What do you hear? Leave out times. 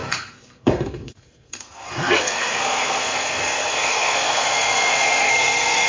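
Handheld hair dryer blowing wet acrylic paint across a canvas.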